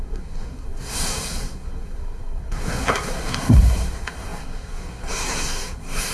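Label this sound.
breathing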